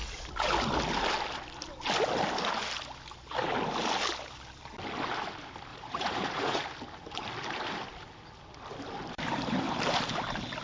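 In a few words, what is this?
canoe paddle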